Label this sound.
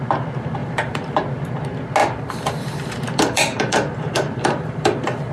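screwdriver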